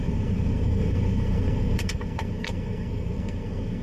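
Steady low hum of a car idling, heard inside the cabin, with four sharp clicks about two seconds in from a plastic water bottle being handled and put away.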